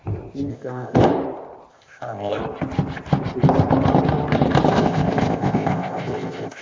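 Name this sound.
voices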